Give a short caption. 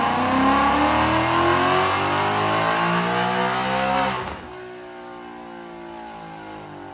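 Supercharged 2020 Mustang GT's V8 at full throttle on a chassis dyno, its pitch climbing steadily as it pulls up through the revs.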